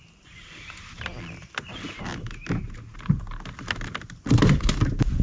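Light clicks and knocks of fishing gear being handled aboard a plastic kayak, turning about four and a half seconds in into loud rummaging with repeated thumps and rustling against the hull and seat.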